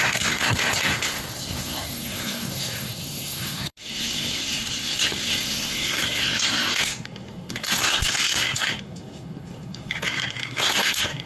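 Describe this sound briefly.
Battery-powered plastic toy trains on plastic track, their gears and wheels clattering and rattling unevenly.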